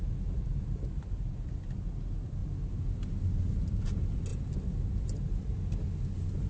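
Steady low rumble of a car driving on a wet road, heard from inside the cabin in heavy rain. A few sharp ticks come in the second half.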